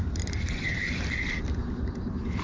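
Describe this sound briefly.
Spinning reel being cranked to reel in a hooked yellow bass.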